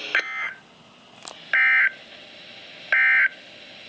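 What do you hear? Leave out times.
NOAA Weather Radio sending the SAME end-of-message code that closes a warning broadcast.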